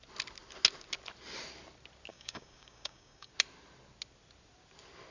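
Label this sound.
revolver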